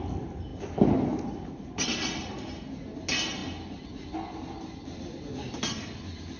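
Sharp metallic clanks and knocks of gym equipment, several in a row, each ringing briefly; the loudest and heaviest comes about half a second in.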